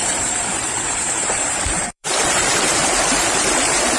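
River water flowing, a steady rush of noise from a strong current, broken twice by brief dropouts to silence.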